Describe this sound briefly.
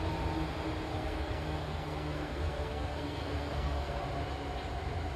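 Original Seibu 2000-series electric train running at speed: a steady rumble of wheels and running gear with a faint hum held above it.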